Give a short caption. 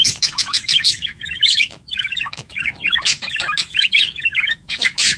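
Budgerigars chattering and warbling.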